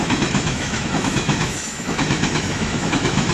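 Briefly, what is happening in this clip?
Long train of steel coal hopper wagons rolling past close by, its wheels clattering over the rail joints in a steady, repeating clickety-clack.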